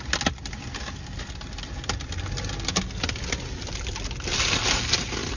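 Crumpled plastic window-tint film crinkling and crackling as it is handled and peeled from the glass, with a louder burst of crinkling about four and a half seconds in, over the steady low rumble of the car cabin.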